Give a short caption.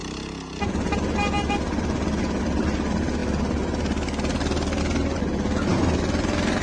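5.5 hp walk-behind rotary tiller (motor hoe) engine running under load as its tines churn through soil, in several short cuts.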